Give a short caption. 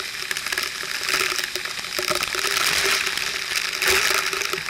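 Fire hose nozzle spraying water in a steady loud rush.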